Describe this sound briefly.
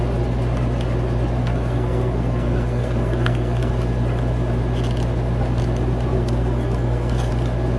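Steady low hum, with a few faint small clicks and taps as the fuel pump's filter clip and plastic parts are handled.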